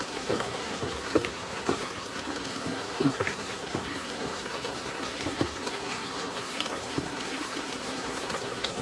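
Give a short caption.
Pans of tagliatelle in red mullet and tomato sauce simmering on the stove: a steady sizzle and bubble with scattered small pops and spits.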